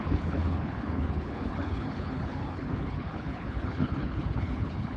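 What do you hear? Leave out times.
Steady outdoor city noise: a low rumble of rail and road traffic.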